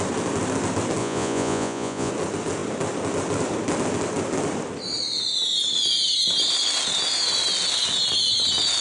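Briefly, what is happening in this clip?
Firecrackers and fireworks going off in a dense, continuous crackle.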